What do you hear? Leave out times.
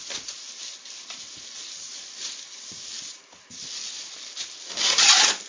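Cardboard carton and plastic wrapping rustling and scraping as a plastic-wrapped sewing machine head is handled and lifted out of its box.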